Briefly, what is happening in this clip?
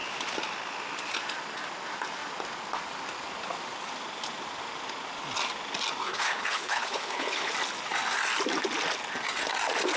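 Water splashing and sloshing as hands and a bucket work in a shallow concrete pond.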